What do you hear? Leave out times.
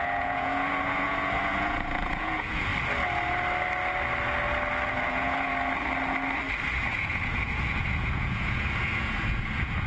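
BMW E46 M3's straight-six engine pulling hard at speed, its pitch climbing and dropping back several times through gear changes, under heavy wind and road noise.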